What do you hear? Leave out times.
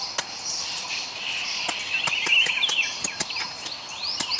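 Birds chirping and trilling without a break.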